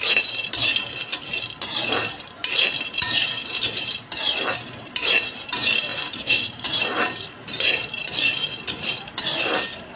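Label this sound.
spoon and pan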